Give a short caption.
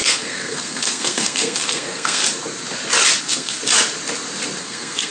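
Fingertips patting and pressing soft butter biscuit dough flat on a sheet of baking paper: irregular light taps and paper rustles.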